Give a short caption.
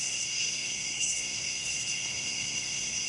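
Night insect chorus of crickets and katydids: a steady, high, unbroken trill.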